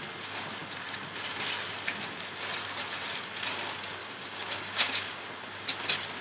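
Puppies moving about on a newspaper-covered floor: irregular paper rustling and light claw clicks, with a few sharper ticks near the end, over a faint steady hum.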